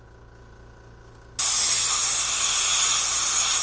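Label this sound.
compressed air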